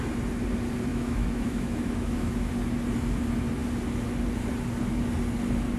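Probat G75 drum coffee roaster running at the green-coffee intake stage: a steady machine hum with a constant low drone under an even rushing noise.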